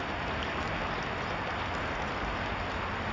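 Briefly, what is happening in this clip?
Steady hiss throughout.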